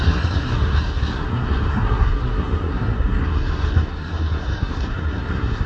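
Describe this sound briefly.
Wind rushing over the microphone with skis hissing over groomed snow during a steady downhill run.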